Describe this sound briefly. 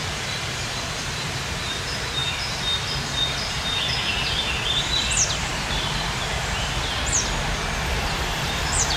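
Birds chirping.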